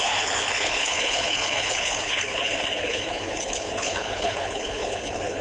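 Steady crowd noise from a large gathering, a mixed wash of many people, fading slowly.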